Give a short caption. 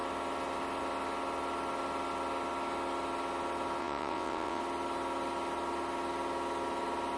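Vapor blaster at work: the 3D-printed nozzle sprays water-and-abrasive slurry onto a metal part with a steady hiss, over the constant hum of the cabinet's pump.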